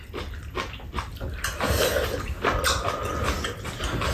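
Eating sounds from hot kimchi sujebi: slurping of the soup and spoons scraping and tapping against ceramic bowls, in short irregular bursts.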